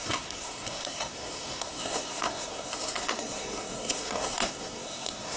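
Plastic DVD case being handled and turned over in the hands, giving irregular light clicks and taps with a sharper click about four and a half seconds in.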